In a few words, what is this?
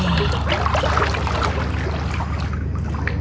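pool water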